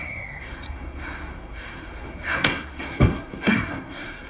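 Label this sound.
cat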